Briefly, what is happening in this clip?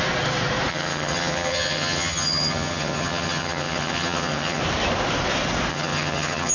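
Heavy diesel trucks, container tractor-trailers and a cargo truck, driving past close by with steady engine rumble and road noise.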